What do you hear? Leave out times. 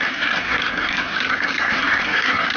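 A northern gannet colony calling: many birds giving harsh, rapidly repeated calls that overlap without a break.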